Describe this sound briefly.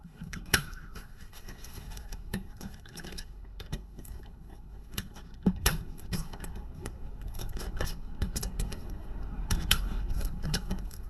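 Irregular metallic clinks, knocks and scraping as the finned metal housing of a water pump's electric motor is handled and worked apart.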